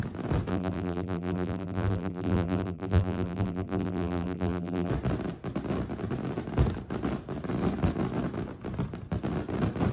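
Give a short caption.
Aerial fireworks display: a continuous, rapid barrage of shell bursts and crackling.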